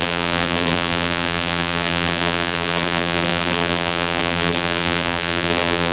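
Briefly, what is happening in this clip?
Heavy rain of a bow-echo thunderstorm falling steadily.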